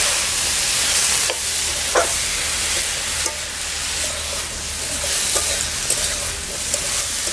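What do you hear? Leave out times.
Diced bottle gourd frying in oil in a metal wok, sizzling, while a metal spatula stirs it, scraping and clinking sharply against the pan now and then.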